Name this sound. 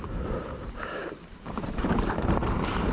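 mountain bike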